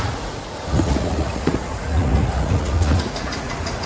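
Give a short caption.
Primeval Whirl spinning coaster car rumbling and clattering along its steel track, the rumble surging louder in waves with scattered sharp clicks and rattles.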